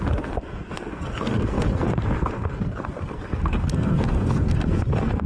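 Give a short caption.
Irregular clicks and knocks of movement over a rough trail.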